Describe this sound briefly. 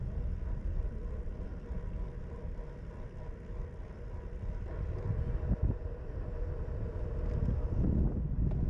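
Wind rushing over the microphone of a bicycle rider moving at speed, a steady low rumbling noise.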